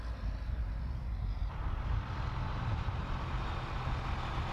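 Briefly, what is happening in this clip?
Cummins 12-valve diesel with a 5-inch downpipe-back straight-pipe exhaust, very loud.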